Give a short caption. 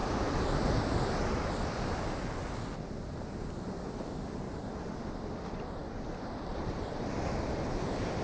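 Rough ocean surf breaking on the shore.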